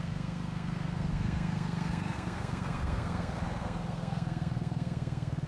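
An engine running steadily: a low, fast-pulsing hum whose note shifts a little about halfway through.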